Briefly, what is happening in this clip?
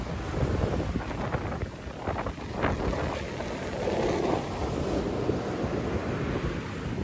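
Surf washing onto a sandy beach, with wind buffeting the microphone.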